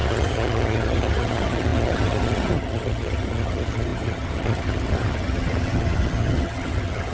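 Steady low rumble of a small harbour ferry under way, its motor running with water rushing along the hull. One brief knock about two and a half seconds in.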